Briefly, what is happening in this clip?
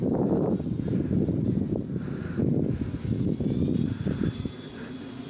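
Electric motor and propeller of a Dynam Beaver RC model plane whining, its pitch sliding up and down with the throttle as it comes down for a touch-and-go and climbs away.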